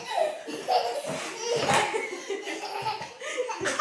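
A woman and a small child laughing heartily together in bursts, with a knock about two seconds in.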